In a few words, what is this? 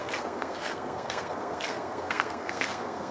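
footsteps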